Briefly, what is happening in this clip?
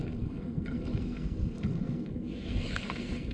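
Motorboat engine running steadily under way, with rushing water and wind noise.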